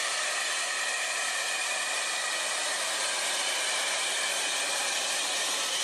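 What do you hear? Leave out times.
Large tractor pulling a row-crop seed planter across a field: a steady, unchanging whooshing hiss of engine and machinery noise.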